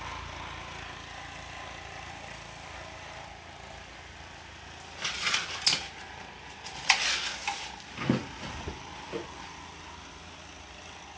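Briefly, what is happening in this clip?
Small DC motor of a homemade toy helicopter spinning its propeller with a steady whir.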